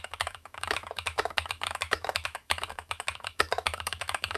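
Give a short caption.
Typing on an Epomaker Brick 87 mechanical keyboard with Epomaker Wisteria linear switches and PBT keycaps. Short fast bursts of keystrokes come with brief pauses.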